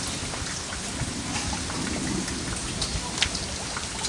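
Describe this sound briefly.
Steady outdoor hiss with many faint, scattered ticks, a patter like light drops falling on foliage.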